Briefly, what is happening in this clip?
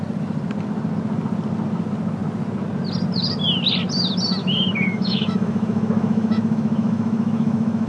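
Geese honking in short bursts of calls, two bursts.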